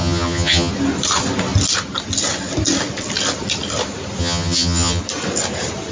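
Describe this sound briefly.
Close-miked eating sounds: wet chewing and lip-smacking clicks while fingers squish and scoop curry-soaked rice on a metal plate.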